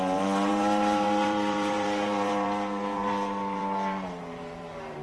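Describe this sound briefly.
RCGF 55cc two-stroke gas engine and propeller of a giant-scale RC aerobatic plane in flight, its note dipping and climbing in pitch several times as it flies.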